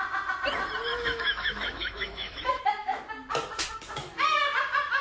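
Several people laughing hard in rapid repeated bursts, with two sharp slaps about two-thirds of the way in, followed by more laughter.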